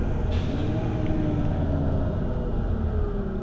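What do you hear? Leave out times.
Mercedes-Benz Citaro city bus engine running steadily.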